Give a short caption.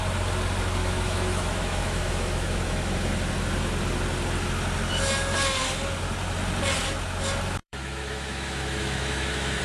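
Bobcat 873 skid-steer loader's diesel engine running steadily as the machine drives.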